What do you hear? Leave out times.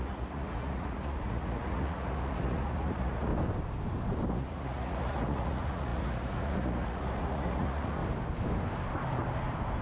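Steady rush of road traffic noise mixed with wind buffeting the microphone of a cyclist's helmet camera.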